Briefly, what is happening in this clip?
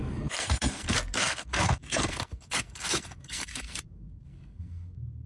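Close-up eating and food-handling sounds: repeated bursts of crackling and scraping from food and paper wrapping.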